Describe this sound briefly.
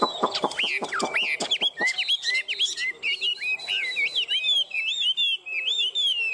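Caged Chinese hwamei (họa mi) singing in contest style.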